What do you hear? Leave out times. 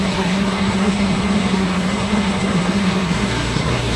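Portable band sawmill running, its engine at a steady speed under the mill's work.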